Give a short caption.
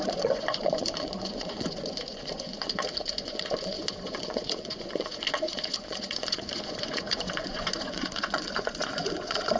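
Underwater sound picked up by a submerged camera while snorkeling: a dense, steady crackle of fine clicks over a water hiss.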